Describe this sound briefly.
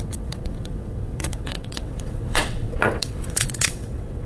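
Small nylon zip ties being pulled tight with pliers around linear bearings: a few sharp clicks and, late on, a short rasp of a tie drawn through its head.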